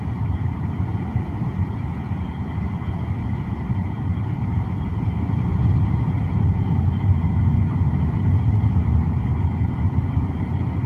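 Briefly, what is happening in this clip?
Steady low rumble of a car's engine and tyre noise heard from inside the cabin while driving.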